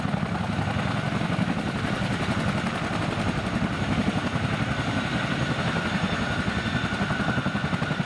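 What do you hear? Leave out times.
CH-147F Chinook twin-engine tandem-rotor helicopter running on the ground with both rotors turning: a rapid, even rotor chop under a steady high turbine whine.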